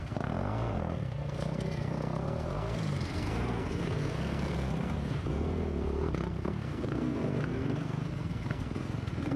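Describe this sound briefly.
Trail motorcycle engine running, its pitch rising and falling with the throttle as the bike is ridden.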